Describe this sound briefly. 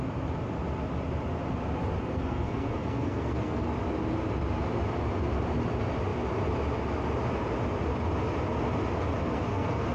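Inside an MTR M-Train carriage running through a tunnel: a steady rumble of the wheels on the rails.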